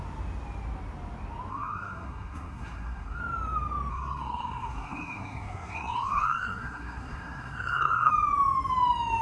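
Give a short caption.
An emergency vehicle's siren wails slowly: each cycle rises quickly, holds briefly.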